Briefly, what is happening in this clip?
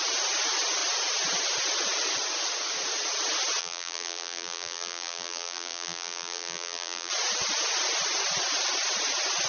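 Waterfall cascading down a steep rock face: a steady, unbroken rush of falling water, mostly high-pitched.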